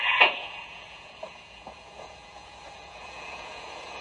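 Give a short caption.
Steady road and cabin noise of a car on the move, heard through a dashcam.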